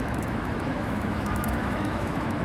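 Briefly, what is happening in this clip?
Steady running noise inside a Daegu Metro Line 3 monorail car as the rubber-tyred train travels along its elevated guideway, a low rumble with a few faint ticks.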